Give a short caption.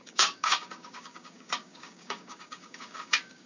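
Clicks, knocks and clatter of tools and a wooden bowl being handled at a wood lathe.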